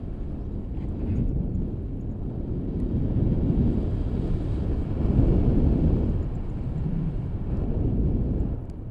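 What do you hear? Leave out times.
Wind buffeting the camera microphone in flight on a tandem paraglider.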